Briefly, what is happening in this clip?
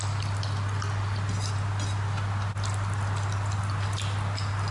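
Eating by hand: chewing and lip smacks with small wet clicks and squishes of fingers mixing moist rice on a plate, scattered throughout. Under it runs a steady low hum with a faint hiss.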